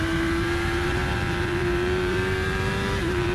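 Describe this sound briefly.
750 cc inline-four superbike engine heard from onboard at high revs on track, its pitch rising under throttle and falling off into corners, with short dips at gear changes and a steady rush of wind.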